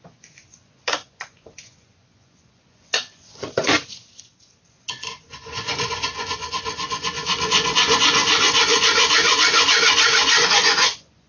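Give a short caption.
Hand hacksaw sawing through a brass tube clamped in a bench vise, stroke after stroke in three bouts.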